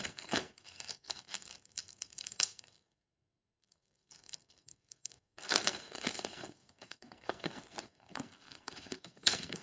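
Plastic crisp packet crinkling as it is handled and squashed by hand, in two long stretches with a short pause about three seconds in.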